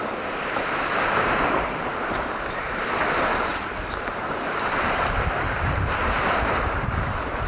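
Wind-driven waves washing onto the sandy shore of a reservoir in rising and falling swells, with strong wind buffeting the microphone, heavier in the second half.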